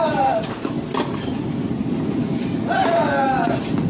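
A tennis ball is struck by a racket about a second in, a single sharp crack during a clay-court rally. Around it come two drawn-out cries with wavering, falling pitch, one at the start and one about three seconds in, from an unseen source.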